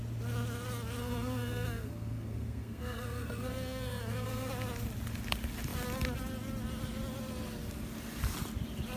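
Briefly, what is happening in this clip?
A bee buzzing as it flies among purple sage flowers.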